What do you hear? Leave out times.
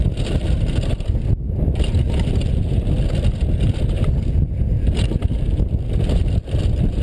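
Steady low rumble of wind buffeting the camera microphone and knobby tyres running over a dirt and gravel trail as a downhill mountain bike descends at speed, with small knocks and rattles over the bumps.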